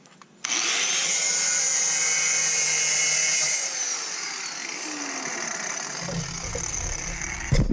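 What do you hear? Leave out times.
Angle grinder with a cut-off wheel cutting through the rusted steel rocker panel of a Chevy Silverado 2500 HD, its whine wavering in pitch as the wheel bites.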